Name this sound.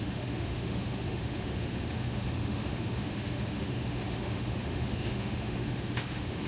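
griddle spatula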